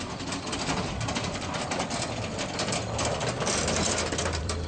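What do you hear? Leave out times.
Home-built electric lawn tractor driving over loose gravel.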